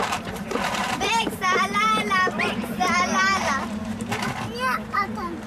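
Players' voices shouting and calling out across the pitch in short, high-pitched yells, several of them through most of the stretch, over a steady low hum.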